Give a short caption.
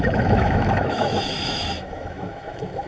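Scuba diver breathing through a regulator underwater.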